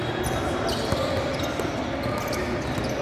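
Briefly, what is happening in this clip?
Basketball game in a gym: a ball bouncing on the court, with short sharp knocks over a steady din of voices and court noise.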